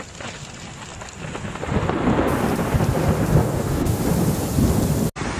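Thunderstorm: heavy rain with rolling thunder, the rumble swelling about one and a half seconds in. It cuts off abruptly near the end and gives way to a steady, quieter rushing noise.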